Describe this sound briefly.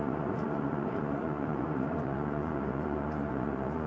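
Steady roar of a jet airliner's cabin at cruise altitude.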